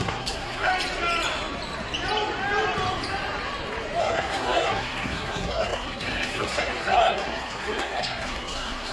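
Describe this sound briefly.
Basketball dribbled and bouncing on a hardwood gym floor during live play, over the indistinct chatter of the crowd.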